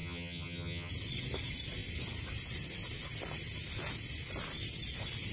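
Steady high-pitched drone of an insect chorus in eucalypt bushland, with a low hum underneath. Faint crunching footsteps on the stony track grow more frequent toward the end.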